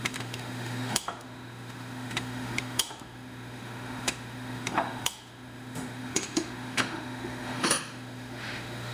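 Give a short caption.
Irregular sharp metallic clicks and clinks from a hand wrench as the hex-socket bolts on a gear pump's end plate are tightened to 40 foot-pounds, over a steady low hum.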